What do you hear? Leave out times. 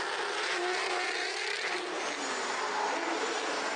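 Toyota Supra drift car held at high revs, its engine pitch wavering up and down without a break as it drifts in circles, over the hiss and squeal of spinning rear tyres.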